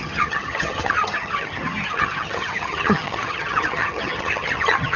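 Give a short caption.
A large flock of broiler chickens clucking and chirping, many birds calling over one another.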